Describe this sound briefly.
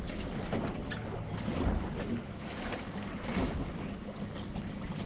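Boat drifting at sea: a steady rush of wind on the microphone and water slapping against the hull, over a low, steady hum from the idling Yamaha outboard, with scattered irregular knocks.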